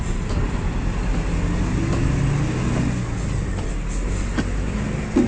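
Large diesel engine of heavy mining equipment running steadily with a low drone, with a faint tone that wavers up and down about halfway through.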